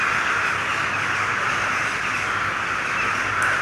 Park Sismigiu, Bucharest - Crows in the park at the end of the afternoon
Hundreds of crows screaming in the park Sismigiu at the end of the afternoon.
Some background noise from the city, sirens sometimes and some people walking around sometimes in the park.
București, Romania, 20 July 2018, 19:00